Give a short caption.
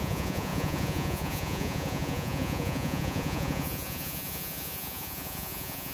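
Engine of a homemade bandsaw sawmill running steadily.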